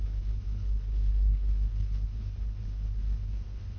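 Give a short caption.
A steady low rumble with a faint hum throughout, rising and falling a little in loudness.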